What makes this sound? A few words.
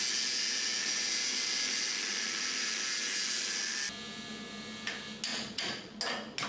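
angle grinder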